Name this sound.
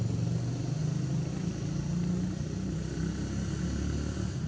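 engine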